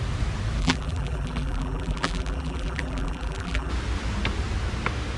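Wind buffeting the microphone with a steady low rumble, and light sharp clicks about every two-thirds of a second from footsteps on a stone path.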